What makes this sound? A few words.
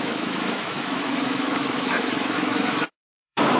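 outdoor ambience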